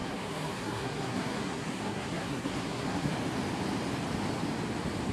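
Steady roar of large typhoon swell breaking onto the shore, a continuous rushing wash of surf.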